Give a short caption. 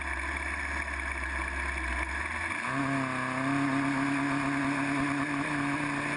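Drag-racing motorcycle engine, heard from on board.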